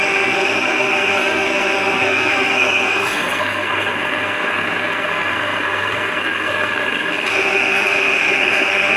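Electric drain-cleaning machine running, spinning a coiled steel spiral cable down a clogged bathroom floor drain. It runs steadily, easing off a little in the middle before picking up again.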